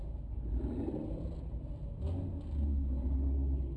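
Ford Mustang engines and exhausts rumbling as a line of Mustangs pulls out at low speed one after another. A deeper, louder engine note comes in about two and a half seconds in as the next car passes close by.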